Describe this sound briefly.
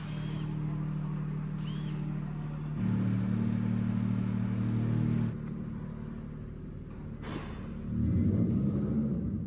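Rally car engines running close by, a steady low engine note that changes abruptly several times.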